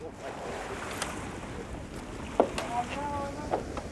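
Steady wind and water noise around an outrigger sailing canoe on a lagoon, with a few sharp knocks about a second in, past two and a half seconds and near the end.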